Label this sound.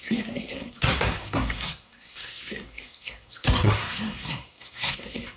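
water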